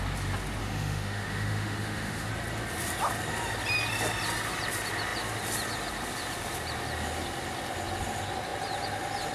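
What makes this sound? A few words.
bird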